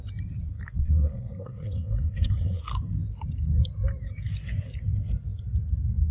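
Baby macaque chewing food close to the microphone, with irregular small clicks from its mouth.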